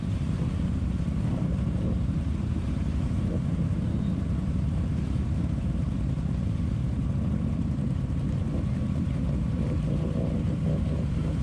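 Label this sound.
ATV engine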